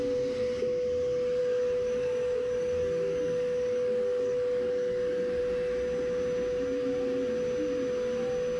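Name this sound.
electric motor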